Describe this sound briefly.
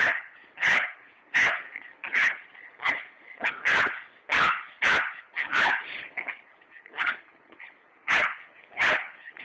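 Yorkshire terrier barking at a garden hose nozzle.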